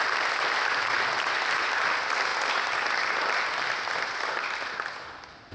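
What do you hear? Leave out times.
Audience applauding in an auditorium.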